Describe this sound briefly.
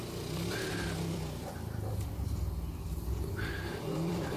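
Distant vehicle engine giving a low rumble that swells and eases a few times as it is driven.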